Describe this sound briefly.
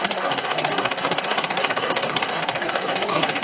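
Antique tractor engine running steadily under load, driving a threshing machine by a long flat belt: a fast, even mechanical clatter.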